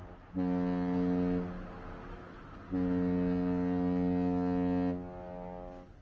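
Low, deep ship's horn sounding a short blast and then a long blast of about two seconds, each with a short fading echo.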